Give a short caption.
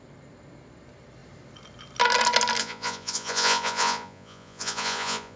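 Whole almonds clattering and rattling as they are tipped from a small glass bowl into a pan of hot ghee.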